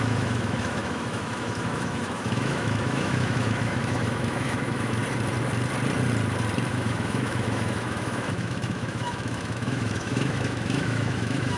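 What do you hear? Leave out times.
Engine running and road noise of a vehicle in motion, heard from on board.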